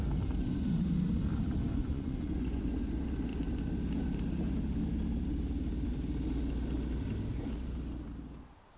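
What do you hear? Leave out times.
A few light clicks.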